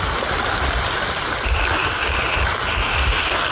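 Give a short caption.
Beef frying in a pan over a small wood-burning camp stove, a steady sizzle.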